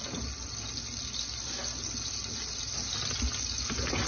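Melted butter sizzling steadily in a stainless steel pot on the stove. A brief knock comes near the end.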